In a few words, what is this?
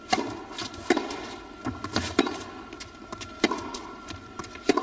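tennis ball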